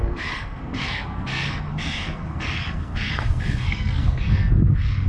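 A bird gives harsh calls in a long, even series, about two a second, over wind rumble on the microphone. Near the end come a couple of low thumps.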